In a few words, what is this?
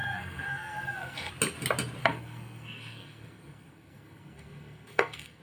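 rooster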